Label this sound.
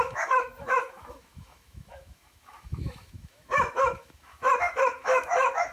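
dog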